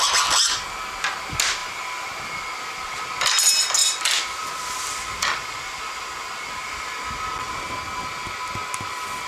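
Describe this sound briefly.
Steady shop machine hum with a thin whine, over which glass neon tubing is handled on a workbench. There are two scraping bursts and a few light taps against the bench.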